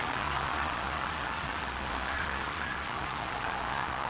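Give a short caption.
Steady city street ambience: a low rumble of traffic under an even hiss of the street.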